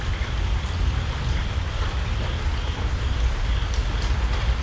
room window, Gojo Guest House Annex, Kyoto - nocturnal, rain
wooden house, tight arrangement of roofs, a bit steeply area